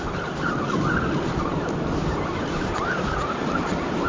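Wind rushing on the microphone over Pacific surf, with a faint wavering whir throughout from a spinning reel being cranked as a fish is reeled in on a bent rod.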